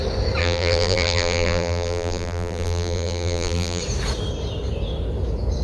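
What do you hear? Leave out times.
Several songbirds chirping and singing in overlapping short phrases, over a steady low background rumble.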